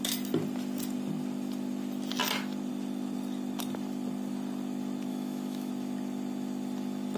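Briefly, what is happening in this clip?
Steady electric hum of a hot-air heat gun's blower running while glue is softened.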